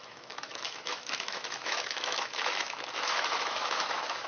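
Plastic wrapper of a Nongshim Shin Ramyun Kimchi instant-noodle packet crinkling as it is pulled open and handled to get the noodle cake out. The crinkling grows louder and denser about halfway through.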